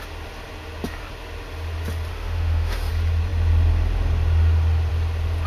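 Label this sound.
rumble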